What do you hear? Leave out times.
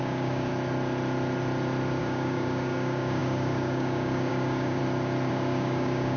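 Motorboat engine running steadily at cruising speed as the boat runs across open water.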